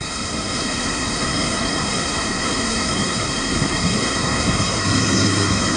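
Ultrasonic cleaning tank running: a steady hum overlaid with many high-pitched tones and a constant high whine. A lower hum grows louder about five seconds in.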